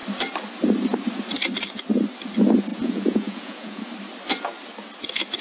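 Steady hiss with scattered sharp clicks, some in quick clusters, and low rustling patches in the first half.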